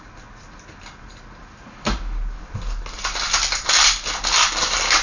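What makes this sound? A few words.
foil wrapper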